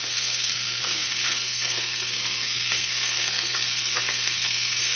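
A potato and turkey sausage hash sizzling steadily in a hot pan, with a spatula scraping and stirring through the diced potatoes and mushrooms.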